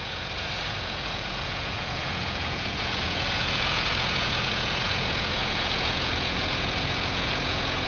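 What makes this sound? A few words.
motorcycle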